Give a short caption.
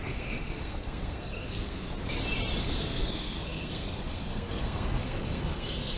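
Small wild songbirds singing and calling, a run of short, varied, high chirping phrases repeating throughout, over a steady low background rumble.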